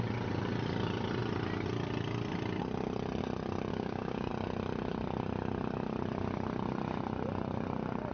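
An engine running steadily at a constant pitch, its tone shifting slightly about three seconds in.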